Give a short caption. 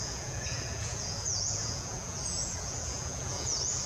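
A forest insect chorus.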